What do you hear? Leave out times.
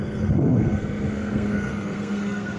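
John Deere tractor engine running steadily as the tractor drives past towing a loaded Bergmann forage wagon.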